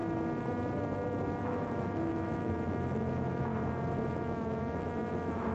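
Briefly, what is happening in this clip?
Steady buzzing whine of the Parrot Disco fixed-wing drone's electric motor and rear pusher propeller at constant cruise power.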